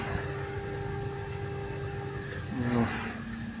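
Velleman Vertex K8400 3D printer giving a faint, steady hum with a few thin whining tones as it prepares to start printing.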